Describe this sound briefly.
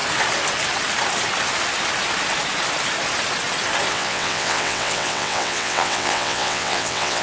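Steady rain falling.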